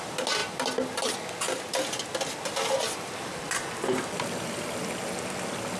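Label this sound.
ladle and wok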